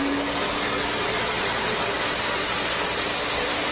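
A motor-driven household appliance running steadily: a continuous rushing hiss with a low motor hum that rises slightly right at the start, then holds steady.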